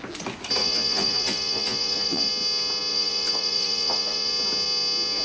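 A steady electric buzz starts about half a second in and keeps going, with a few faint clicks over it.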